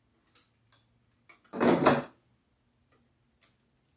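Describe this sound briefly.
Lego Clone Turbo Tank model being handled on a table.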